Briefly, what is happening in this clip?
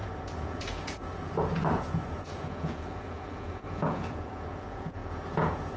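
Kitchen utensils and dishes clinking and knocking during food preparation.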